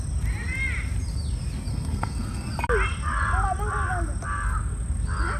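Crows cawing: one call about a second in, then a run of short, harsh caws in quick succession from about three seconds in.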